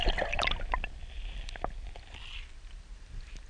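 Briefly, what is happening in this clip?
Water sloshing around a wading angler and a just-caught brook trout, with scattered sharp clicks and knocks and low rubbing from handling a body-worn camera.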